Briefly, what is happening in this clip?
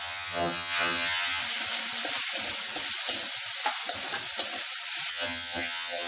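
Green chilli, ginger and garlic paste sizzling in hot oil in an aluminium wok while a metal spatula stirs it, with light scrapes and taps of the spatula on the pan.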